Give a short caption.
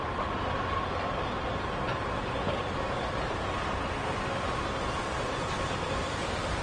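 Steady city rumble with a faint constant hum: an even wash of distant traffic noise with no distinct events.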